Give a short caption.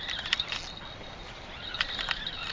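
Shimano Saragosa spinning reel clicking irregularly as a hooked striped bass pulls line off against the drag, over a steady low rush.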